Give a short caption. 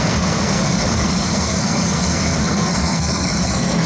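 Several Embraer A-29 Super Tucanos' Pratt & Whitney PT6A turboprop engines running on the ground, a steady propeller-and-turbine drone with a strong low hum that holds without change.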